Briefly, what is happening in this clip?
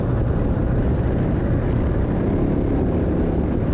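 Dirt bike engine running under load through the whole stretch, with heavy wind noise over the microphone.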